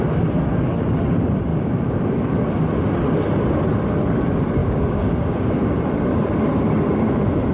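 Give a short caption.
Steam locomotive working a train.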